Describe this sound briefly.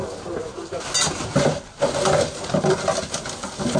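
Handling noise: a steel machine pistol and tools being moved among bags and cloth, giving irregular metallic clicks and knocks.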